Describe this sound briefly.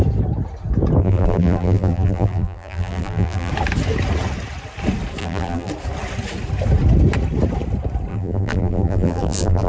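Wind buffeting the microphone in uneven gusts over the wash of the sea around a small open boat, with a faint steady hum in the background.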